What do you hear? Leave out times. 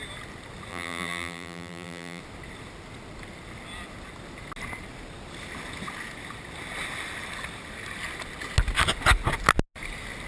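Kayaks being paddled on the water: a low, steady wash of water and paddle noise.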